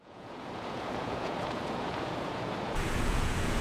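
A steady hiss with no tones in it. It fades in over the first half-second and jumps up in level with a small click about three seconds in.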